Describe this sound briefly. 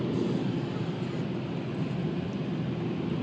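Automatic car wash heard from inside the car: water jets and spinning brushes work over the body and glass in a loud, steady wash noise.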